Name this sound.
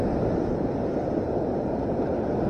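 surf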